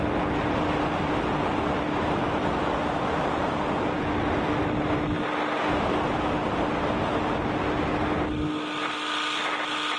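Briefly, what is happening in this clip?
Light aircraft's engine and propeller droning at a steady pitch in flight, with wind buffeting the microphone in uneven gusts.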